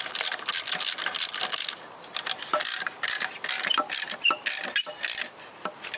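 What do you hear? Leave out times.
Socket ratchet wrench clicking in quick back-and-forth runs, with short pauses between them, as it tightens a bolt on an engine block heater's mounting bracket.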